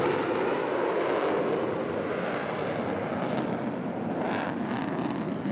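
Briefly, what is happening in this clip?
Lockheed Martin F-35A Lightning II's single Pratt & Whitney F135 engine in afterburner on a display pass.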